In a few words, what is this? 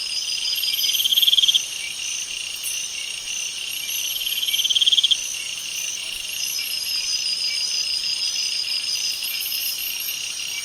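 cricket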